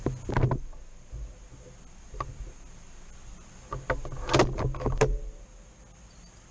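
Rustling and knocking handling noise on the microphone as the shooter moves about with the air rifle, in two short bursts about four seconds apart.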